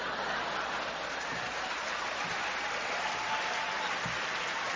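Audience applauding, swelling quickly at the start, holding steady, and beginning to fade near the end.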